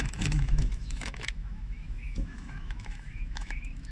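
Crinkling of a plastic Lego parts bag with a quick run of small clicks as fingers dig through it for bricks, stopping about one and a half seconds in; after that, a few light clicks of plastic bricks being handled.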